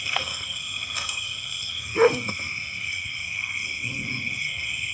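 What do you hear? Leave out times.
Steady high-pitched chorus of night insects in a grassy field.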